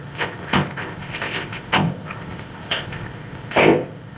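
A string of irregular knocks and clicks, with a heavier knock near the end, over a low steady hum.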